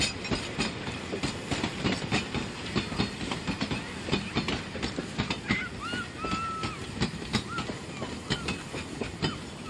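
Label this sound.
steam train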